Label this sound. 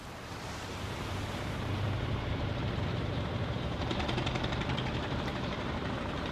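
boat engine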